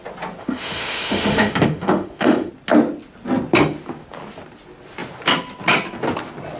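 Hard-shell attaché case handled on a table and opened: a rustle about a second in, then several sharp clicks and knocks, the last two about half a second apart.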